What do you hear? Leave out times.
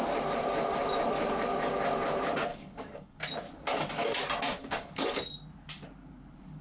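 Electric domestic sewing machine stitching through light cotton fabric.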